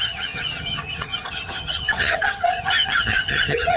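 High-pitched giggling voice with a wavering, whistle-like tone over it, part of a soundtrack laid over the clip; the same giggling pattern comes round again a little after two seconds in, like a looped sound clip.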